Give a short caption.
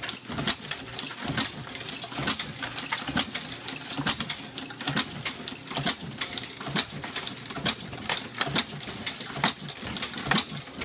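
Automatic brass-processing machine (Camdex) cycling, with a rapid run of metallic clicks and clinks as brass cases are fed, probed, deprimed and sized. The sound grows louder and fuller.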